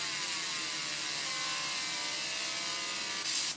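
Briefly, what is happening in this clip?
Pulsed fiber laser (20-watt MOPA) marking aluminium.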